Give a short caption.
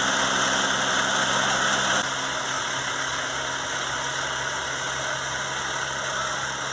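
Fire engine's diesel engine running steadily at the scene.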